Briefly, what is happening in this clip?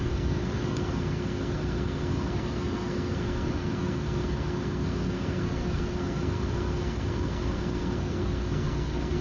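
Steady mechanical hum with a hiss, as of a fan or machine running.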